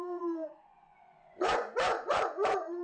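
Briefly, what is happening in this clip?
German Shepherd puppy howling in answer to a police car siren.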